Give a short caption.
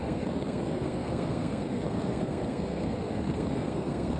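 Single-engine Cessna 172 in level flight, its piston engine and propeller droning steadily, mixed with wind rushing over a camera microphone mounted outside under the wing. The sound holds an even, unchanging level throughout.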